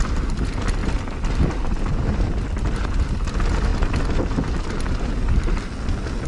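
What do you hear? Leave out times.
Mountain bike riding down a dirt bike-park trail: a steady rush of wind and tyre noise.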